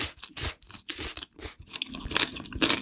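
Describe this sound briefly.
Crunching and scraping in short bursts as a glazed rack of barbecued pork ribs is handled and sliced on a wooden cutting board.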